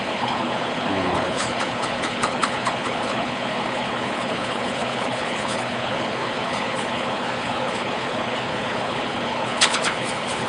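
Steady fan noise, with a few light clicks and taps near the end as the plastic model body is picked up and handled.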